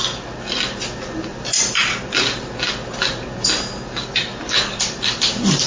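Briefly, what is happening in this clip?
Close-up eating sounds of someone working through blue crab and shrimp: irregular sharp cracks of shell being bitten and broken, with quieter chewing between.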